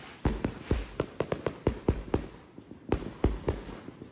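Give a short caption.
Consumer firework cake firing.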